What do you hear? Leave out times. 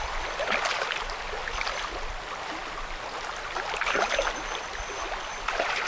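A river running steadily over a shallow riffle.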